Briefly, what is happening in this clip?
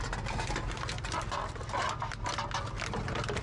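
Aluminium drink cans and plastic bottles clattering as they are fed one after another into a TOMRA reverse vending machine, with many irregular knocks and clinks of containers striking the intake and dropping inside, over a faint steady hum.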